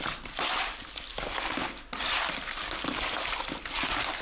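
Raw chicken drumsticks being mixed by hand with salt, pepper and spices in a plastic bowl: a steady run of rubbing noise and many small clicks as the pieces are turned over. There is a short break about two seconds in.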